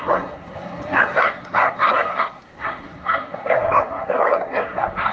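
Dogs barking repeatedly, short barks about two to three a second with a brief lull near the middle: excited barking at a new dog just let into the group.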